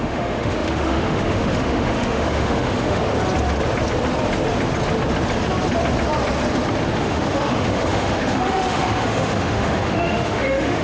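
Busy railway-station crowd noise: many overlapping voices and footsteps in a reverberant concourse, with no single sound standing out, heard while riding a station escalator.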